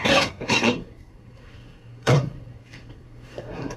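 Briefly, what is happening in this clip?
Ceramic bowls and dishes clinking and knocking on a countertop as a bowl is set out, in several clusters of sharp knocks, with an egg being cracked into the bowl.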